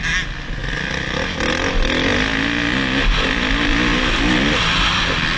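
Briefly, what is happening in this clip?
Motocross bike engine heard from the rider's helmet, revving up hard and backing off again and again.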